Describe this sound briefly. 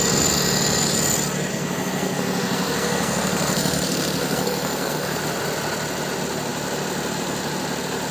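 Kirloskar XL90 diesel engine driving a 125 kVA alternator, running steadily at constant speed, heard close up.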